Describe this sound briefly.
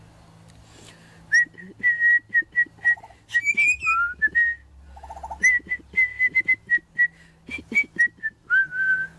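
Young pied butcherbird singing.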